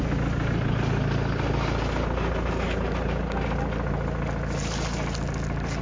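A vehicle engine idling steadily, with a brief burst of hiss about four and a half seconds in.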